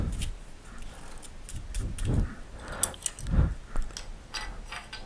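Trading cards and plastic card sleeves being handled: light rustling, sliding and clicking of plastic, with a couple of dull bumps about two and a half and nearly three and a half seconds in.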